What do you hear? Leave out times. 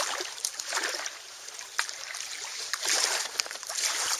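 Lake water lapping and splashing against a rock shore in many small splashes.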